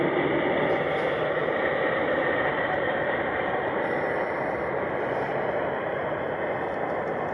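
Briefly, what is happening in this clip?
Jet engine noise of a Boeing 757 freighter rolling out on the runway after landing, a steady rushing roar that slowly fades as the aircraft slows and moves away.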